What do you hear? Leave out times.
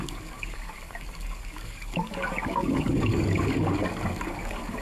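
Scuba diver's exhaled breath bubbling out of a regulator underwater.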